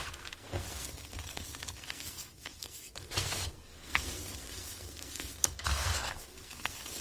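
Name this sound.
gym chalk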